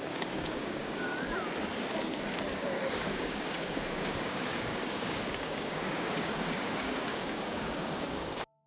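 Steady rushing noise that cuts off abruptly near the end.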